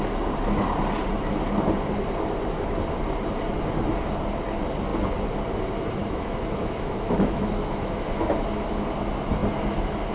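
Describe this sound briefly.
KA Taksaka passenger train running along the track: a steady rumble with wheels clicking over the rail joints.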